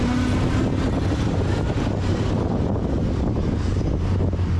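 A vehicle engine running steadily, a low even hum under a noisy rumble.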